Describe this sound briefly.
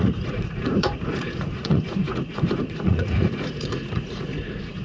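Hands working the fuel-line connectors off the under-hood fuel filter housing of a Ford 6.7L Powerstroke diesel: irregular clicks, knocks and rattles of plastic fittings.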